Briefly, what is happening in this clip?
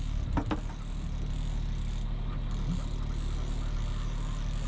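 Sailboat's engine running steadily under way, a constant low hum under the rush of wind and water, with a few sharp clicks and knocks.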